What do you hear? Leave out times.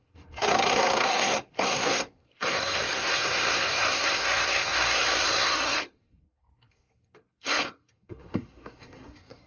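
Cordless power tool running in four bursts, driving the bolts that mount a power running board to the truck's underside.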